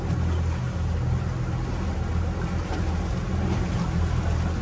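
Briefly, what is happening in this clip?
Motorboat engine running steadily at low speed, a constant low hum with a steady hiss above it.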